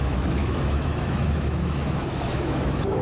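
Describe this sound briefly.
Boat engine running steadily, a deep, even drone, with the wash of churning river water.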